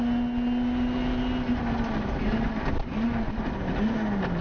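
Rally car's engine heard from inside the cockpit, held at steady high revs for about two seconds, then dipping and rising several times as the car brakes and downshifts for a left hairpin.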